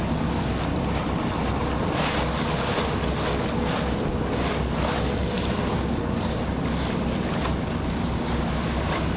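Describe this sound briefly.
Wind buffeting the microphone over the wash of waves and a low boat rumble.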